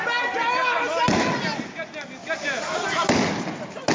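Two sharp bangs about two seconds apart, the second the louder: crowd-control weapons fired by riot police, amid tear gas. Men's voices call out between them.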